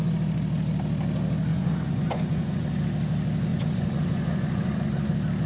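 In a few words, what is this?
jeep engine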